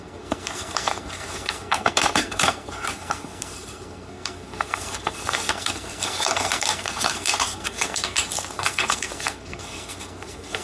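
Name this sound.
paper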